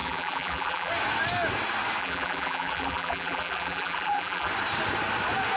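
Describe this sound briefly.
Steady heavy-vehicle noise from a slow-moving heavy-haulage truck and multi-axle modular trailer.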